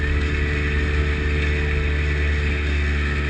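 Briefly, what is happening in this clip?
Sea Ray Sea Rayder jet boat's two-stroke engine running steadily under way.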